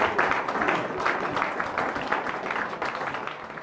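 Audience applauding with many hands clapping, dying away toward the end.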